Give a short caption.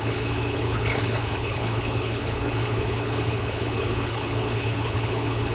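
A steady low machine hum, like a fan or air conditioner running.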